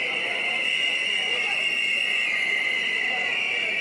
Protests in Zagreb, 3 March (4) - against the corrupted neoliberal system
marching towards the crucial locations of power: the National bank, the headquaters of the ruling conservative party, national television, newspapers, police, powerfull corporations...
City of Zagreb, Croatia, 3 March 2011